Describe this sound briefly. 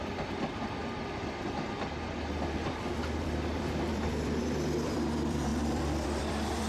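Broad-gauge passenger coaches of a passing train rolling by, their wheels rumbling and clattering over the rail joints.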